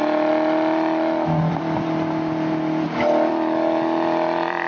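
2020 Dodge Charger SRT Hellcat Widebody's supercharged 6.2-litre V8 running at steady revs, its pitch sagging slightly, with two short surges about one and a half and three seconds in.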